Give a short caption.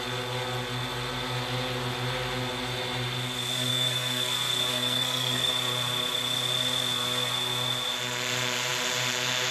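Yuneec quadcopter drone hovering close by: a steady propeller buzz with a thin high whine over it.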